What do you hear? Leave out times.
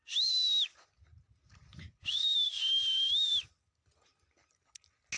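A herder's high whistles to drive a herd of Banni buffalo.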